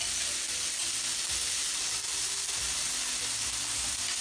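Ground-chicken burger patties sizzling steadily on a griddle, with a few light scrapes and taps of a metal spatula on the griddle as it slides under a patty.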